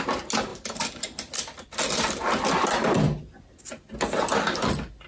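Pens and markers rattling in a drawer of a steel Kennedy tool chest, then the drawers sliding shut and open, with a run of light clicks and a firmer knock about three seconds in.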